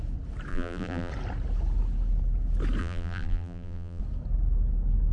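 Kayak paddle strokes in the water, two splashing dips about two seconds apart, with dripping between them, over a steady low rumble.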